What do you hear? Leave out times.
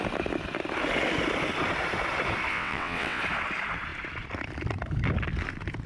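Nordic touring skate blades gliding and scraping over natural lake ice, a steady rushing hiss broken by many short clicks and crackles.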